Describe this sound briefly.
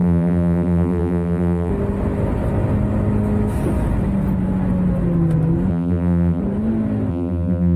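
Car engine under hard acceleration on a race track, heard from inside the cabin. The engine note climbs slowly through each long pull and drops suddenly at the upshifts.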